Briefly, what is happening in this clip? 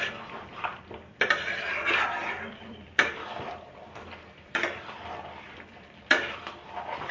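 A flat steel spatula stirring chicken and potatoes in thick masala gravy in a metal kadai.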